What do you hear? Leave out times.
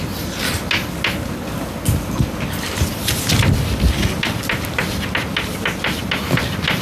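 Chalk writing on a blackboard.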